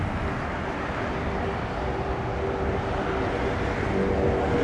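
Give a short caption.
Airbus A350-900's Rolls-Royce Trent XWB jet engines at takeoff.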